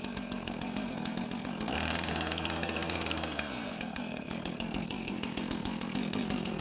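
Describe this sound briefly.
Two-stroke petrol chainsaw cutting through a log at full throttle.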